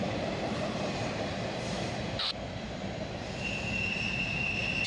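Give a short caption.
CSX intermodal freight train's cars rolling past on steel rails.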